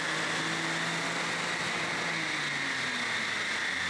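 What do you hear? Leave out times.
The supercharged M54 2.5-litre inline-six of a BMW 325ti Compact on a chassis dyno in fourth gear.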